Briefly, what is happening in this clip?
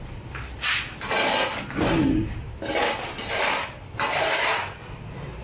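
Mason's trowel scraping wet cement mortar on a concrete stair step.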